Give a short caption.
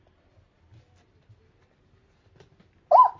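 Mostly quiet.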